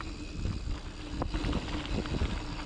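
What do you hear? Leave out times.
Mountain bike riding down a dirt trail: a steady low rumble of the tyres over the ground, with frequent knocks and rattles from the bike over bumps.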